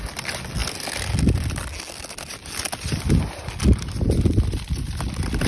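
Wind buffeting the microphone in low gusts, over the rustle and crackle of sea kale leaves handled by a plastic-gloved hand.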